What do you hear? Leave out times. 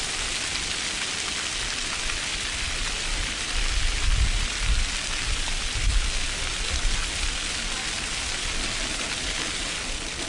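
Fountain water jets splashing onto wet stone paving, a steady, even hiss of falling water.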